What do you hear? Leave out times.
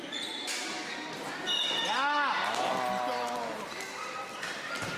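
A handball bouncing on a wooden sports-hall floor as it is dribbled and played, the knocks echoing in the hall.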